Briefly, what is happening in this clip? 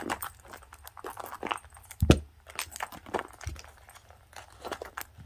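Small zippered pouches and a handbag being handled: soft rustles and clicks with a few light knocks.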